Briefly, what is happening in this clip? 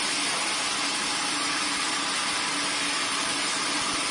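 Horizontal band sawmill running steadily: the even noise of its drive and band blade with a constant low hum, the blade cutting lengthwise through a squared timber.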